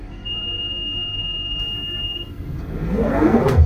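London Underground Central line train's door-closing warning: one steady high beep lasting about two seconds, then the doors sliding shut with a sharp knock near the end, over the rumble of the train.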